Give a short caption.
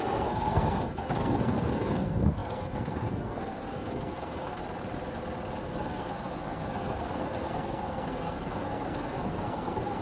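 Racing kart engine heard from on board while lapping, its pitch rising and falling as the kart speeds up on the straights and slows for corners.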